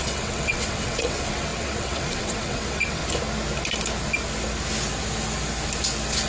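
Multimeter probe tips clicking against solder joints on a fence charger circuit board during a diode check, with a few brief high chirps from the meter, over a steady low hum.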